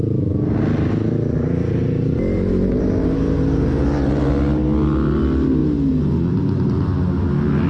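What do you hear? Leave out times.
Sport motorcycle engine heard from the rider's seat while riding, its pitch rising and falling several times as it is revved and eased off.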